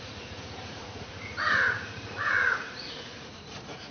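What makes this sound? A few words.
crow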